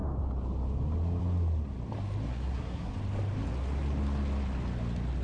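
Jet ski engine running at low revs, a steady low drone whose level dips slightly about two seconds in, with wind and water noise.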